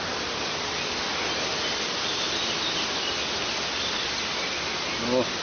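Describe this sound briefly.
Honeybees buzzing steadily around an open hive.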